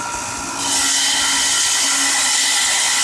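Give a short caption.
Belt sander grinding a steel knife blade to put an edge on it. The motor and belt run with a steady whine throughout.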